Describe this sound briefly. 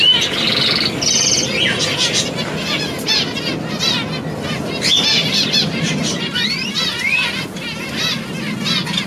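Many small aviary birds chirping and twittering over one another in quick short calls, with now and then a flutter of wings.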